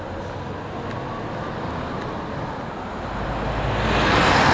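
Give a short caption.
Street traffic picked up by an action camera's built-in microphone clipped to a walker's jacket.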